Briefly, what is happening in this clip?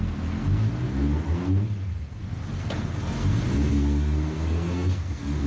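Kawasaki ZX-14R's inline-four with a full Akrapovic exhaust running on a motorcycle dyno: the revs rise and fall several times, hold fairly steady.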